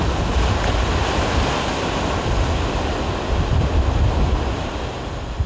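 Surf breaking on a beach with wind, a steady rushing noise with a low rumble underneath, fading out near the end.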